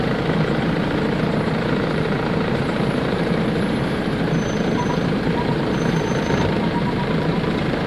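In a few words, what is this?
road traffic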